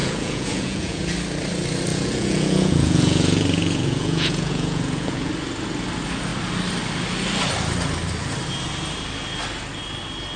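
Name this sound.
vehicle engine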